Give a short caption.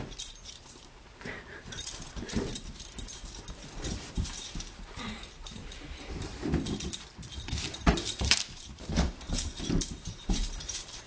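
A small dog playing with inflated party balloons, pawing and bumping them across a carpeted floor: scattered irregular thumps and taps, with the dog's occasional whimpers.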